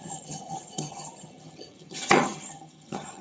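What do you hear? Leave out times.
Wooden rolling pin rolling scone dough out on a wooden table, with a few sharp knocks of wood on the tabletop.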